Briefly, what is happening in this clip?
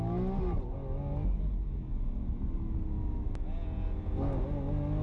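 Lamborghini Aventador's V12 at full throttle, heard from the open-top cabin.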